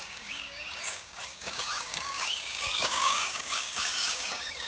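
Several 1/8-scale electric RC buggies running on a dirt track, their motors whining in pitches that rise and fall as they speed up and slow down, over a hiss of tyres on dirt.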